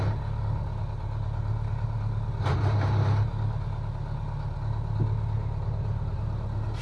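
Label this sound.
boat engine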